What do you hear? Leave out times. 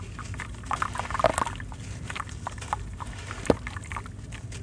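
A wet block of white sand-cement crumbling and grinding in the hands, with gritty crackles and scattered sharp clicks. Water sloshes and pours as the crumbled pieces are swished through a tub of water.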